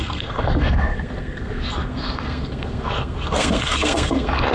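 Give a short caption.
Water sloshing and splashing around a small boat.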